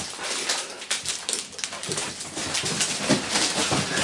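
Large cardboard shipping box and bubble wrap being handled and moved: a busy, irregular rustling, scraping and crinkling of cardboard and plastic.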